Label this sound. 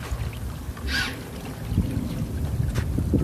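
wind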